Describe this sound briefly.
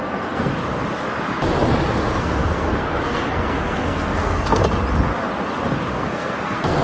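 A small pickup truck driving, heard from its open cargo bed: a steady engine and road noise, heaviest at the low end.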